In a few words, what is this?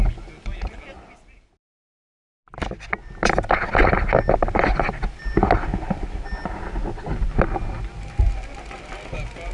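paintball marker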